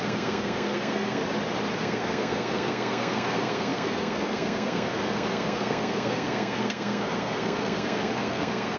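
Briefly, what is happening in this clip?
Compact multipass rice mill running: a steady machine hum over an even noise of the working huller, whitener and blower.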